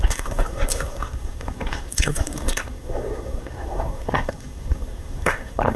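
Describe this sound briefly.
Close-miked chewing of a large mouthful of chicken biryani eaten by hand: wet, sticky mouth sounds with frequent sharp clicks throughout.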